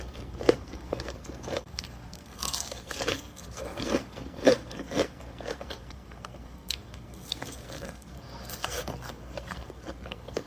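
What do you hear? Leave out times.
Crispy fried chicken wings being bitten and chewed, with repeated crisp crunches coming in spells of chewing.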